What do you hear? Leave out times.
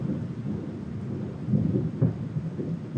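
Irregular dull thumps and knocks of wooden boards being fitted and knocked against a door, over a steady low rumble.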